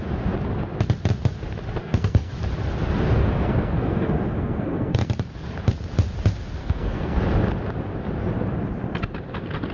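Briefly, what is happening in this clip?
Aerial fireworks display by La Rosa International Fireworks.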